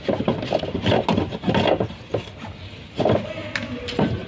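Irregular clicks and knocks of hard plastic as the fuel filter assembly is fitted by hand into the fuel tank's access opening, with the sharpest knocks about a second in, near two seconds and around three to four seconds in.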